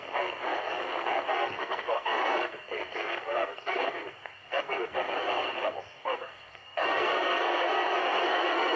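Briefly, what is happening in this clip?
FM receiver audio on the ISS 145.800 MHz downlink: a weak signal breaking up into choppy bursts of static with brief dropouts.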